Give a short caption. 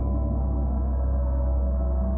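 Several large suspended gongs played continuously with soft round-headed mallets, building a dense, sustained wash of ringing tones over a deep hum.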